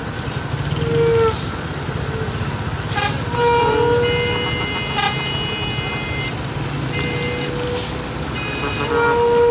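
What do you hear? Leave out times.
Diesel engines of buses and trucks idling in a stalled traffic jam, a steady low rumble.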